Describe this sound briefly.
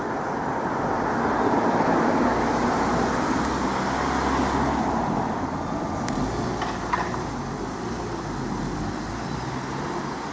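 A road vehicle passing close by.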